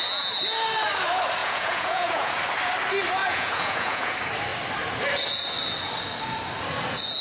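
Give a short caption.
Sounds of a basketball game in a gym: a ball bouncing on a hardwood court, sneakers squeaking on the floor, and players' and spectators' voices echoing in the hall.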